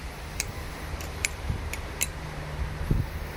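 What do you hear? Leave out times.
Balisong (butterfly knife) being flipped: irregular, quick metallic clicks and clacks as the handles swing around the pivots and knock against each other and the blade.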